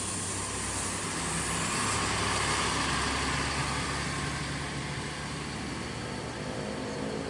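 Diesel engine of an intercity coach bus running as the bus drives past close by and then pulls away across the terminal lot; loudest about two and a half seconds in.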